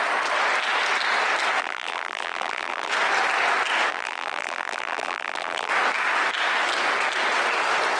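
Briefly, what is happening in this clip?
Audience and band applauding steadily, a dense patter of many hands clapping.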